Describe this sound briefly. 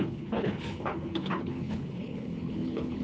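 Steel shovel scraping and scooping across a concrete floor while mixing mortar.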